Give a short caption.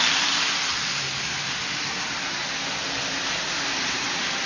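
N gauge model trains running on the layout.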